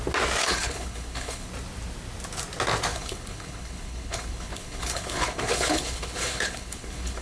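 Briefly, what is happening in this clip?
Stiff plastic clamshell packaging being handled and pried at: scattered sharp clicks and crackles.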